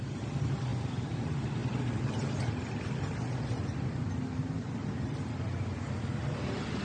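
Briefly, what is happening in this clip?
Street traffic: motorcycle and other vehicle engines running steadily as they pass close by.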